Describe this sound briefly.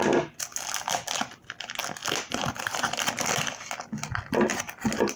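Clear plastic wrapping being torn and peeled off a small cube, crinkling and crackling in irregular bits.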